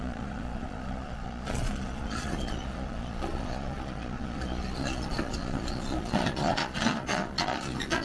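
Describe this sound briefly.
Hyundai 290LC-7 crawler excavator's diesel engine running steadily while the machine tracks up steel ramps onto a lowboy trailer.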